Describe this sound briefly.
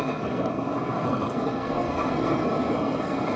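Narrow-gauge diesel locomotive passing slowly.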